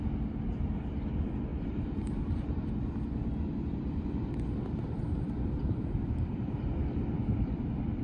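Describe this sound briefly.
Steady low rumble with a faint, even engine drone: the diesel engines of the self-unloading lake freighter Frontenac, heard across the water.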